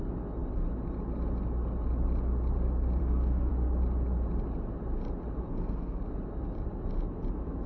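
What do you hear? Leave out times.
Car cabin noise while driving at road speed.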